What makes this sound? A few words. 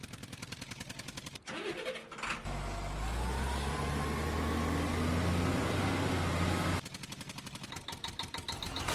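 tractor engine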